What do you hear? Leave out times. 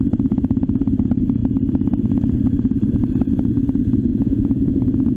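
Trail motorcycle engine running steadily under way.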